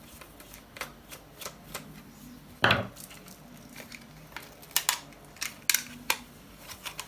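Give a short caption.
Scattered clicks and light knocks of a cordless oral irrigator's plastic parts and small tools being handled on a work surface, as the unit is taken apart to replace its battery.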